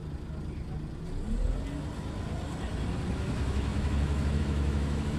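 Scania OmniLink articulated city bus engine, heard from inside the passenger cabin. About one and a half seconds in, the engine note rises as the bus pulls away, then it runs louder and heavier under load while accelerating.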